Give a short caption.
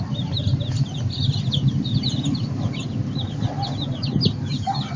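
A brood of Đông Tảo chicks peeping continuously, many high chirps overlapping, over a steady low hum.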